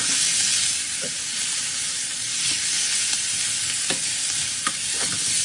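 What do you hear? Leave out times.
Beef steak frying in a ridged grill pan with butter: a steady sizzle with scattered pops and crackles, swelling louder several times.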